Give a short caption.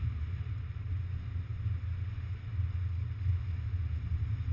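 A moving car heard through an action camera mounted outside the car: heavy wind buffeting the microphone over a low, steady road and engine rumble.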